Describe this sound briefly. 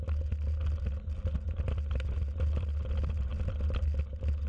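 Steady, loud wind rumble on the microphone of a handlebar-mounted camera as a mountain bike rides a rough dirt track. Frequent rattles and clicks come from the bike and the camera mount jolting over the ground.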